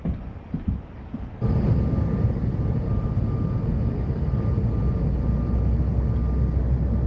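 Jet airliner heard from inside the cabin: engines and airflow make a loud, steady rumble with a thin, steady whine. It starts abruptly about one and a half seconds in, after a few light knocks.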